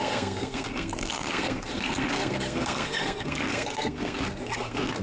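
Continuous crunching, munching chewing sounds as a toy T-rex is made to eat a plastic toy pizza slice.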